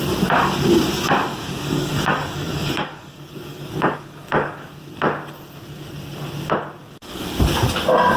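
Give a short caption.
Chef's knife slicing mushrooms on a cutting board.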